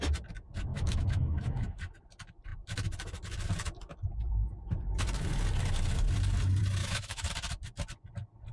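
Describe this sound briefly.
Toothbrush bristles scrubbing the plate of a mechanical keyboard between its Cherry MX Brown switches: runs of rapid rubbing strokes broken by short pauses.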